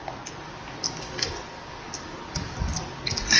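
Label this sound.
computer keyboard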